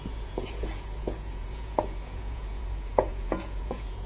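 Wooden spatula knocking and scraping against a frying pan while stirring frying masala: about eight short, irregular knocks over a faint steady hum.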